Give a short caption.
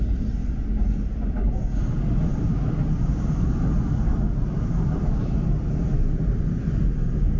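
Seoul Metro Line 2 subway train running, a steady low rumble heard from inside the car.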